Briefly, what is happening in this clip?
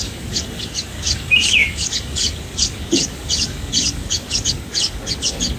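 Red-whiskered bulbul nestlings begging at the nest.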